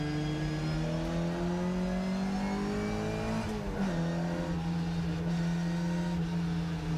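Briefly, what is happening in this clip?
Classic Mini race car's BMC A-series four-cylinder engine at racing speed, heard from inside the cabin. Its note falls and climbs again through the corners.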